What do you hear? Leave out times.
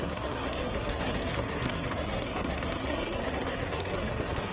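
Dirt bike engine running steadily as the bike is ridden along the trail.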